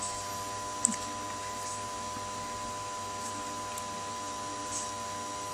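A few soft clicks from the Nokia 8110 4G's keypad buttons being pressed, over a steady electrical hum.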